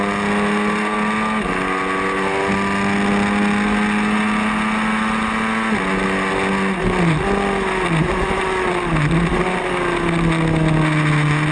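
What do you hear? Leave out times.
Racing motorcycle engine heard from an onboard camera at high revs on track, its pitch stepping with gear changes.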